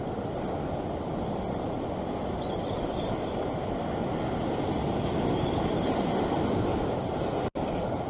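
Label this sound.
surf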